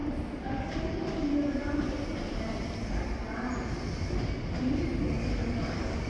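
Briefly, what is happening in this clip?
A JR West 521-series electric train running past along the platform track, its wheels and running gear making a steady low rumble.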